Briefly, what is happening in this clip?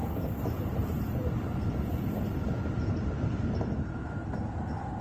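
Tsukuba Express electric train running at speed, heard from inside the front cab: steady rolling and wheel noise on the rails with a faint steady whine.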